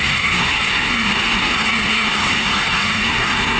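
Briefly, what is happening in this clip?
Yamaha sport motorcycle's engine running at a steady cruising speed under a loud rush of wind on a helmet-mounted camera.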